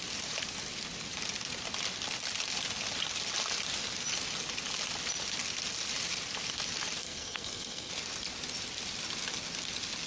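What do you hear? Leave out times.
Ice from an ice storm falling on snow and iced-over surfaces.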